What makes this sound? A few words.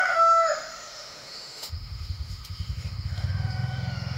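rooster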